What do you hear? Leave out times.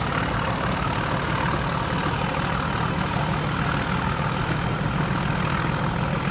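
Heritage diesel-hauled passenger train running along the line, heard from an open coach window.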